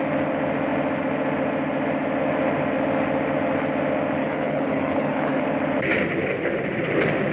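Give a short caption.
Early-1930s open touring car engine running steadily at speed on a film soundtrack.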